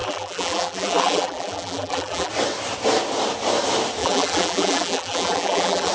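Sponge float rubbed in small circles over a damp hydraulic-lime skim coat, a repeated rasping scrub that swells about twice a second as the sponge evens out the surface.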